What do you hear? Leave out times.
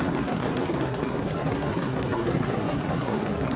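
Cruiser motorcycle ridden at steady road speed: the engine running and wind rushing over the microphone make a loud, even noise with no change in pitch.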